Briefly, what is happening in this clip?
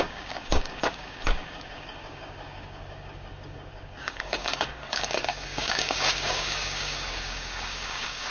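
Car tyre rolling over and crushing a series of objects on concrete.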